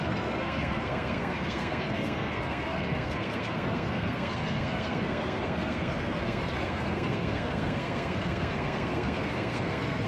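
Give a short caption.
River cobblestones pouring out of a barge hold through a discharge opening, a dense, continuous clatter of stone on stone, with a faint steady hum underneath.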